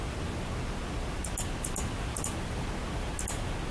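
Four pairs of faint, sharp clicks at a computer, from about a second and a half to three and a half seconds in, over near silence, as the presentation is moved on to the next slide.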